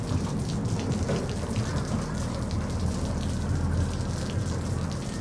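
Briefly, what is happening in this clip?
Steady rumble and road noise inside a moving bus: a low engine drone under a hiss with light rattles.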